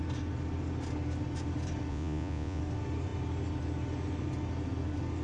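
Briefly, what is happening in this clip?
New Holland tractor engine running at a steady working speed under load, heard from inside the cab as a constant low drone.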